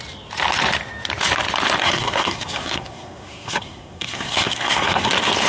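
Plastic parts bag crinkling as hands dig into it, in two spells, with a few sharp clicks from the small metal brake-hardware clips inside it.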